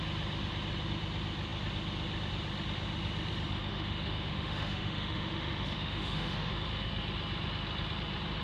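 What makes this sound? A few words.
truck crane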